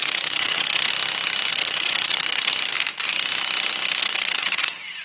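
Impact wrench hammering on a gear puller's forcing screw, pulling a stubborn tapered roller bearing off a Willys Jeep front differential carrier. It rattles in a fast steady stream, breaks off briefly about three seconds in, and stops shortly before the end.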